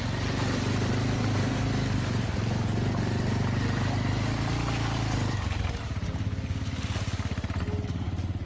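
Motorcycle engine pulling under load as the bike rides through a shallow, stony stream; about five and a half seconds in it eases off and runs lighter and evenly pulsing.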